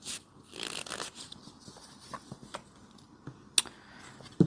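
Rustling and light clicks of a new fixed-blade knife and its packaging being handled by hand, with one sharp click about four seconds in and two low thumps near the end.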